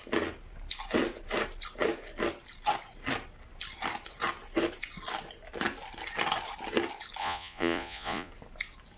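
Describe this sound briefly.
Clear hard ice cubes crunched and chewed in a rapid, irregular run of sharp cracks, with cubes clinking against each other and a glass bowl as more are picked out.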